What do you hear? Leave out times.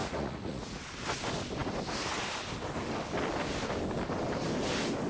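Wind buffeting the microphone in irregular gusts over surf breaking and washing up a stony beach.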